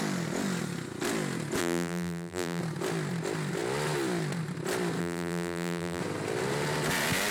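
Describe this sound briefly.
Four-stroke dirt bike engines revving, the pitch rising and falling with the throttle.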